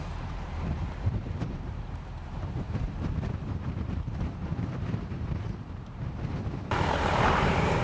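Low, steady engine rumble of a vehicle moving alongside the runners. About three-quarters of the way through, the sound abruptly gets louder and people start shouting.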